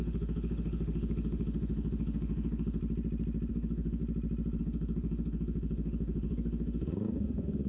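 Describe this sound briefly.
2019 Kawasaki Z400's parallel-twin engine through a Leo Vince LV10 slip-on exhaust, idling steadily.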